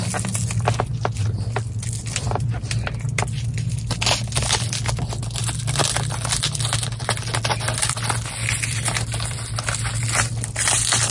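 Package wrapping torn and crinkled by hand while being unwrapped, in scattered short crackles that get busier and louder near the end, over a low steady hum.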